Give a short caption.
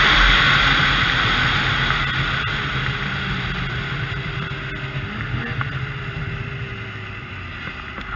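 2002 Yamaha SX Viper 700 snowmobile's two-stroke triple running down a trail.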